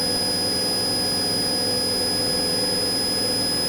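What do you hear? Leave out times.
Cessna 172's engine and propeller droning steadily at full power through takeoff and the climb-out, with a steady high-pitched whine over it.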